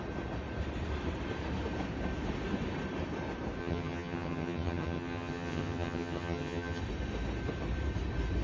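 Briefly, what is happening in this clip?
Freight cars of a BNSF manifest train rolling past close by over a grade crossing: a steady low rumble with rapid clickety-clack of steel wheels over the rail joints, and a thin steady high whine over it.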